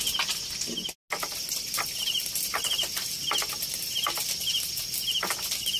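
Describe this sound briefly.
Insects chirping and droning.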